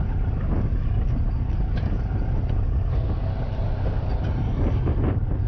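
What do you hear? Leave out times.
Wind buffeting the microphone aboard a fishing boat at sea: a steady low rumble with a rushing hiss over it.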